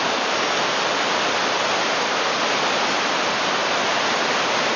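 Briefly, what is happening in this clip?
River in spate rushing through boulder-strewn whitewater rapids: a steady, unbroken rush of churning water.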